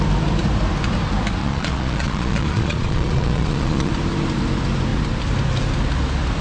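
Steady rumble of road traffic, with a few light clicks in the first half.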